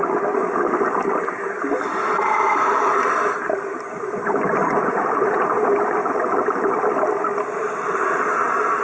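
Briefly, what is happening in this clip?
Underwater bubbling noise from a scuba diver's exhaled breath, muffled by the camera's underwater housing.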